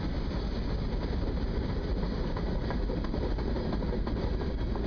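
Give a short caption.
Freight train of loaded covered hopper cars rolling past close by: a steady, unbroken rumble and rush of steel wheels on the rails, mixed with wind noise on the microphone.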